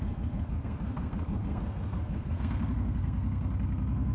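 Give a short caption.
Motorcycle engine running under way, heard from the bike itself.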